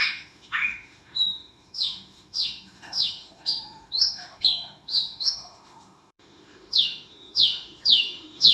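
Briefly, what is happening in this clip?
Brown-throated sunbird (wiceh, kolibri kelapa) calling.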